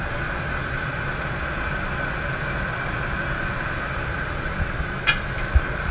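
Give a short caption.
Steady hum of glass-studio blowers and burners with a constant high whine.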